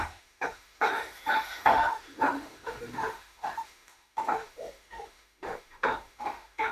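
Metal spatula scraping and stirring chopped onions and chillies around a kadai in short repeated strokes, about one or two a second.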